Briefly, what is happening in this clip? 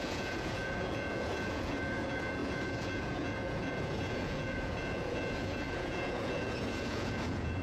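Double-stack intermodal well cars rolling past close by: a steady, loud rumble of steel wheels on rail. A thin, steady high-pitched whine rides over it.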